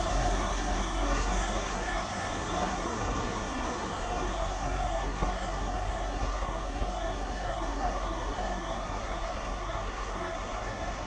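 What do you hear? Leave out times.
Irish Rail 201 class diesel locomotive, with its 12-cylinder two-stroke EMD engine, running with a steady low rumble and whine as it moves slowly along the platform.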